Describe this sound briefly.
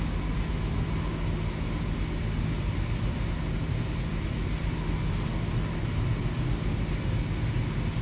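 Steady low rumble and hum of a ferry's engines and machinery, heard aboard the Jumbo Ferry Aoi, with a constant low drone.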